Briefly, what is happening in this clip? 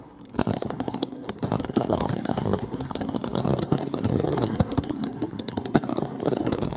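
Professional fireworks display: aerial shells bursting in rapid succession with crackling.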